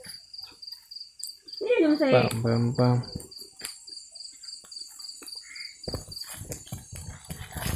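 A cricket chirping in an even, high-pitched pulse of about four chirps a second, stopping about a second before the end. A man's voice sounds briefly about one and a half seconds in and is the loudest thing, and scattered clicks and crackles come in over the last two seconds.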